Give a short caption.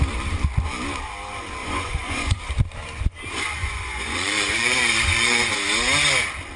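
Dirt bike engine revving up and falling off again and again as the throttle is worked over rough, rocky ground. A heavy wind rumble on the helmet-camera microphone runs underneath, with frequent knocks from the bumps.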